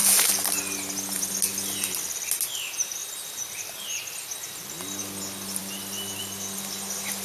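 A low motor hum that spins up quickly in pitch and runs steadily for about two seconds, then stops. About four and a half seconds in it spins up the same way again and keeps running. Short high chirps and a few light clicks come over it near the start.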